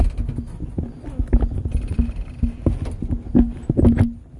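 Irregular knocks and bumps of handling close to a phone's microphone as the phone is moved about. The loudest come about three and a half and four seconds in, then the knocking stops.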